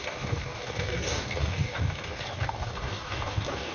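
Water pouring and splashing from a plastic fish-transport bag into a pond as the excess water is tipped out.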